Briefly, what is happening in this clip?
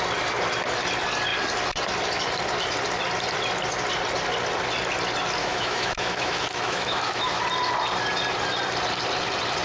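Steady trickle of running water, with a few short bird calls.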